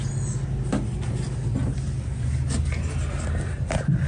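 Fingers pressing and smoothing epoxy putty into a seam in an aluminum boat floor: faint rubbing and scraping, with a sharper click about four seconds in.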